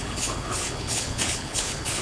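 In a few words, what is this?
rubbing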